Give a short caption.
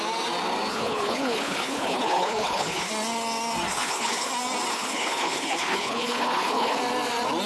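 Several 1:5-scale RC short course trucks racing together, their small two-stroke petrol engines revving up and down, the overlapping engine pitches rising and falling constantly.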